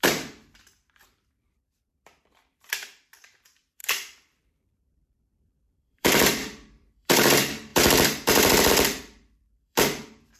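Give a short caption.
WE Glock 35 gas blowback airsoft pistol being fired about a dozen times at an uneven pace.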